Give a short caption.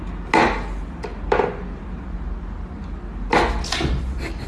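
Wooden whack-a-mole cat toy box knocking as its pegs are pushed up and a cat bats at the pop-up mole. A few separate wooden knocks.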